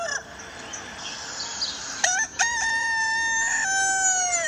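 Rooster crowing: the tail of one crow ends about half a second in, then a full cock-a-doodle-doo starts about two seconds in, holds, and falls in pitch at the end.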